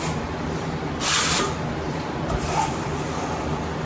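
Wide steel skimming blade scraping wet joint compound across a wall: one loud swish about a second in, with fainter strokes before and after.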